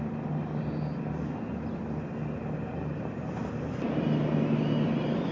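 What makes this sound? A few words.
gull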